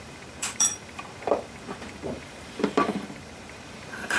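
Small metal jewelry pieces and bench tools clinking and tapping as they are picked up and set down on a steel bench plate: five or six separate knocks and clinks, two of them with a short bright metallic ring.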